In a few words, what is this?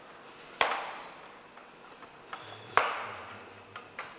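kitchenware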